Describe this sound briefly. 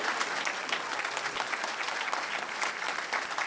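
Audience applauding.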